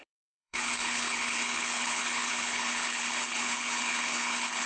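Electric mixer-grinder running steadily with its dry jar, grinding roasted chickpeas, dried coriander seeds and cumin into powder: a loud steady motor hum under a hissing whir. It starts about half a second in, after a brief silent cut.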